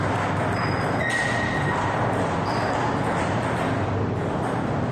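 Plastic table tennis ball bounced before a serve: one clear ping about a second in, with a short ringing tone, then a few fainter taps, over steady room noise.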